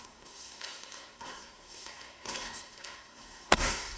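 Magnetic embroidery hoop's top frame snapping shut onto its bottom frame through a sweatshirt: one sharp clack near the end, after faint rustling as the frame is lined up over the fabric.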